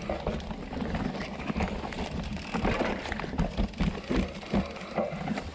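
Mountain bikes rolling down a rocky singletrack: tyres crunching over stones and dry leaves, with frequent irregular knocks and rattles of the bikes over the bumps.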